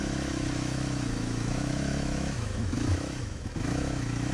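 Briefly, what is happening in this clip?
Yamaha motocross bike's engine running under throttle while riding.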